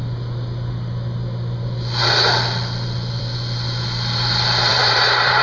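Steady low hum with two breathy hisses of a person exhaling near the microphone: a short one about one and a half seconds in and a longer one that swells near the end.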